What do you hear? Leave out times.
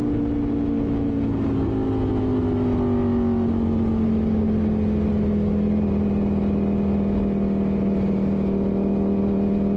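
Ducati Panigale V4's V4 engine running under way.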